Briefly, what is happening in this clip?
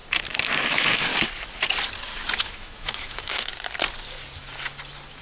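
Dry sugarcane leaves and leaf sheaths rustling and crackling in several bursts as the canes are handled.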